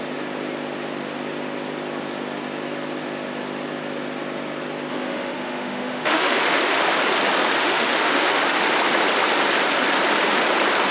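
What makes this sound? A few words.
coolant leak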